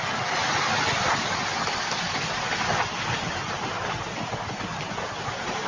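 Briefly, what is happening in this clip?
Ocean waves breaking and surf washing through the shallows.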